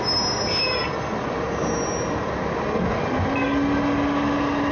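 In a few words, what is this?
machine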